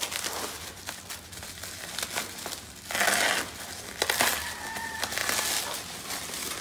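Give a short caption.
Bubble wrap and plastic packaging crinkling and crackling in irregular bursts with short pauses, as a package is cut open with a box cutter and unwrapped by hand.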